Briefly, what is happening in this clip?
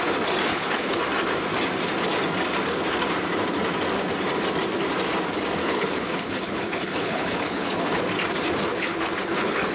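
Small children's fairground ride train running along its track, with a steady, even rumble throughout.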